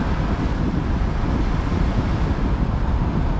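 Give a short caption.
Car driving, heard inside the cabin: a steady rumble of engine and road noise with wind buffeting, unchanging throughout.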